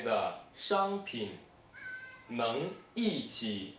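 A man speaking Mandarin in a small room, with a brief high, steady tone about halfway through.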